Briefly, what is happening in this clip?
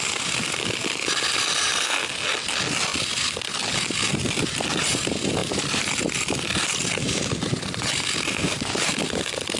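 Hockey skate blades scraping and carving on rink ice, picked up close: a continuous crunchy scrape dense with sharp crackles as the blades push and glide.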